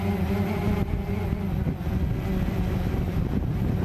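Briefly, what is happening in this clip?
Cheerson CX-20 quadcopter's brushless motors and propellers whining close up, heard from the camera mounted on the drone, the pitch sliding up and down as the throttle changes.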